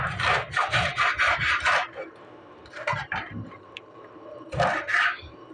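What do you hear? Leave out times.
Chef's knife slicing a green bell pepper into strips, each cut knocking on a wooden cutting board.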